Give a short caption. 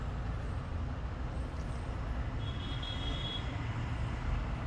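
Traffic on a busy road: a steady rumble of passing motor vehicles, buses and motorbikes.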